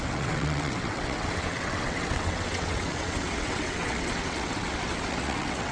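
Shallow mountain stream flowing over rocks, a steady even rush of water.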